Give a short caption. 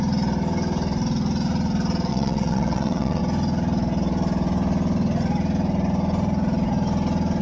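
Engine of a motorized outrigger boat (bangka) running steadily at an even speed.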